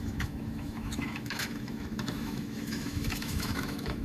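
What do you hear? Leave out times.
Scattered small plastic clicks and rubbing as a cable connector is worked onto a SATA adapter by one hand, with a low steady hum underneath.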